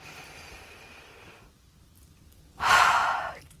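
A woman takes a long, faint breath in for about a second and a half and holds it. About three seconds in she lets it out through the mouth in one loud, short exhale, a relaxing breath released after a held inhale.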